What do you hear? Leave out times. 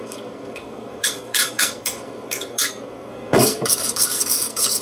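A metal utensil clinking a few times against a stainless steel pot.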